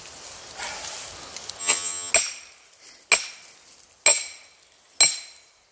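Sledgehammer striking a steel splitting wedge driven into a log: a light tap, then five hard metallic clanks about a second apart, each with a short ring, as the wedge opens a crack in the wood.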